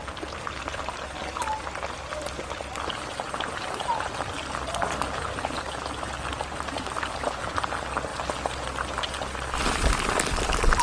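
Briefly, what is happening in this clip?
Whole frogs deep-frying in hot oil in a wok, a steady dense sizzle full of small crackling pops.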